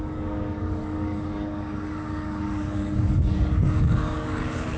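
The two-stroke OS 46 AX glow engine of a Phoenix Scanner RC plane idling at a steady pitch on the landing approach. A few low thumps come between about three and four and a half seconds in.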